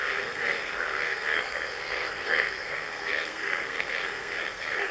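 A chorus of animal calls pulsing steadily about three times a second. A few short, high rising chirps come around two seconds in.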